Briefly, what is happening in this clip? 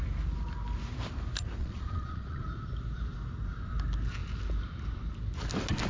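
Baitcasting reel being cast and reeled in from a kayak, with a few sharp clicks and knocks over a steady low rumble.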